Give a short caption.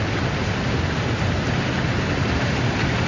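Steady rain falling, an even hiss with fine ticks of individual drops.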